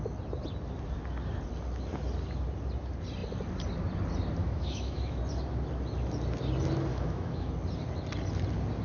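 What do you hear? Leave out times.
Outdoor street ambience: a steady low rumble with scattered short, high chirps and a few faint clicks.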